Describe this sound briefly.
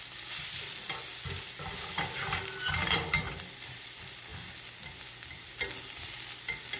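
Fenugreek and fennel seeds crackling and sizzling in hot oil in a pan, the crackle that shows the oil is hot enough for the grated ginger, with a spoon stirring and scraping the pan.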